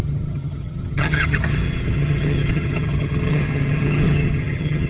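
BMW GS motorcycle's boxer-twin engine running as the bike rolls along at low speed, heard up close beside the cylinder. There is a short rattling burst about a second in.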